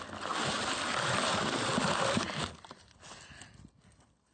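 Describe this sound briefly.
Dry grass and dead leaves crackling and rustling close to the microphone as hands move through them, in two loud spells.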